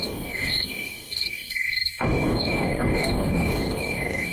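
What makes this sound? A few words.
cricket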